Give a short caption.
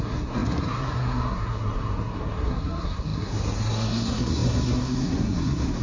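Turbocharged 1994 Mazda MX-5 Miata's 1.8-litre four-cylinder pulling through the gears and backing off, with its Garrett GT2554R turbo rising to a high whistle as it spools up several times and the blow-off valve venting when the throttle closes. Wind and road noise rush underneath.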